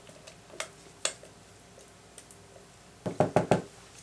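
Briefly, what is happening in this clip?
Plastic soap-mixing pitcher and spatula knocking while soap batter is poured and scraped: a few light taps and clicks.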